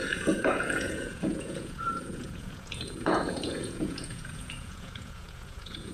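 Battered cempedak fritters deep-frying in hot oil in a wok: a steady sizzle, with a few sharp clicks from the spatula moving the pieces.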